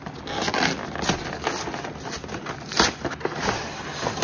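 Plastic shrink wrap being peeled and crumpled off a Pokémon card collection box: a run of crinkling and crackling with scattered sharp clicks, the loudest about three seconds in.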